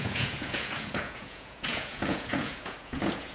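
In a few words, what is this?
dog paws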